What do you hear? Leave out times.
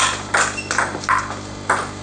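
Table tennis ball clicking off bats and the table. A few single taps come first.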